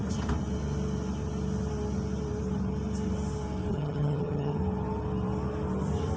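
XCMG XE215C excavator's diesel engine running steadily under working load, heard from inside the cab as the boom and bucket dig and swing, with a steady whine over the low engine hum.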